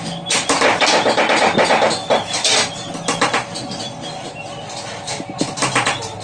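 Hands rubbing quickly over a small shoe part during shoemaking, in fast runs of strokes about eight a second, strongest about a half to two and a half seconds in, then lighter scattered scrapes. A faint steady hum runs underneath.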